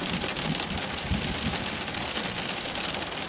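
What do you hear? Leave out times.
Steady rain falling during a thunderstorm.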